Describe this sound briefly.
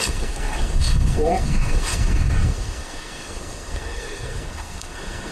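A Pro Plugger turf plugging tool is driven into the lawn underfoot and pulled out again, cutting out plugs of grass.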